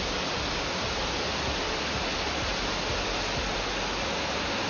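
Heavy tropical downpour falling steadily, an even, unbroken hiss of rain.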